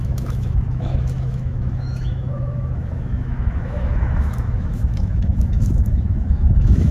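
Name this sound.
chainsaw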